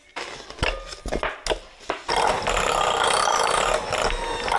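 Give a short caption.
Electric hand mixer beating butter and cream cheese in a glass bowl for frosting.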